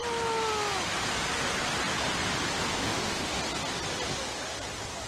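Surf washing steadily up a sandy, rocky shore. Near the start there is a single drawn-out call, about a second long, that drops in pitch at its end.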